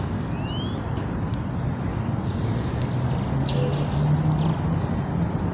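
Steady rumble of road traffic and wind. A low engine drone swells about halfway through, and a few short rising chirps sound about half a second in and again near the end.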